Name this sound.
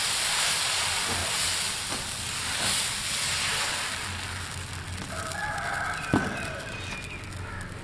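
frying batter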